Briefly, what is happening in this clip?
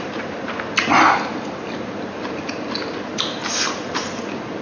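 A person eating sundae gukbap (Korean blood-sausage soup with rice) close to the microphone.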